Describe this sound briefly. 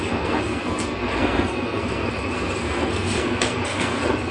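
Steady mechanical rumble and hiss, unchanging throughout, with two faint steady tones over it and a few light clicks.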